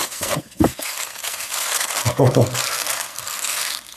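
Bubble wrap and packing paper crinkling and rustling as they are handled and pulled apart to unwrap a small figure. There are a few sharp crackles in the first second, then dense continuous crinkling.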